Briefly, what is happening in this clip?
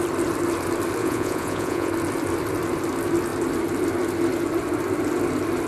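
Steady rushing noise with a low hum from the stovetop while the shakshuka cooks in its cast-iron skillet.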